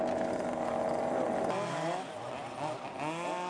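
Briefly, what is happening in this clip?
Several radio-controlled model cars' small motors racing together.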